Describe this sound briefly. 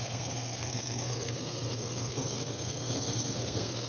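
Lamb pieces sizzling steadily in a hot cast-iron skillet, with a low steady hum underneath.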